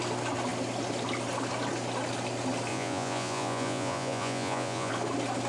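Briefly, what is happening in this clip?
Water running steadily in a reef aquarium's circulation, with a steady low hum underneath.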